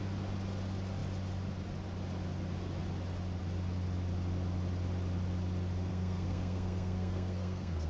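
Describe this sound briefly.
In-cabin sound of a VW Golf 2 GTI's 1.8-litre four-cylinder engine running hard at steady high revs at speed, under a constant rush of road and wind noise.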